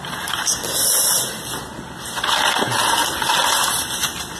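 Crumpled packing material crinkling and crackling as a hand pulls it out from around a potted orchid, with a dense run of sharp crackles from about two seconds in.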